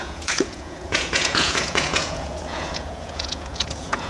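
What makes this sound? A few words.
paintball marker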